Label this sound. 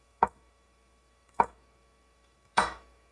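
clicks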